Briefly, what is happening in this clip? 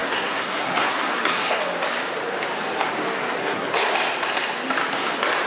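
Ice hockey play: skate blades scraping on the ice, with sticks and puck clacking and several sharp knocks.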